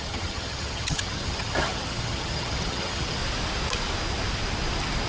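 Campfire being lit with fire starters: a few sharp clicks and snaps, scattered over a steady hiss.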